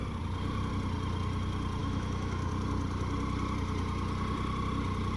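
Triumph Tiger 800 XC motorcycle's three-cylinder engine idling steadily at low revs, faint.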